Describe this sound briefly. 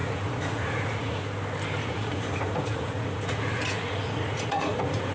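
Aluminium pressure cooker's lid being fitted and clamped, a run of metal clinks and knocks.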